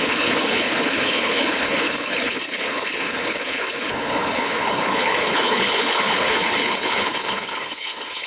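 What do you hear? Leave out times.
Drill press running with a twist bit cutting into a steel knife tang, a steady grinding.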